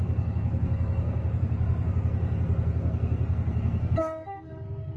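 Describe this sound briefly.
Class 68 diesel locomotive's engine running with a steady low throb.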